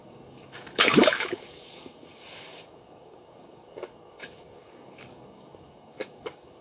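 Water splashing and sloshing in a hole in the ice, with one short, louder splash about half a second in and a fainter slosh after it, then a few light clicks.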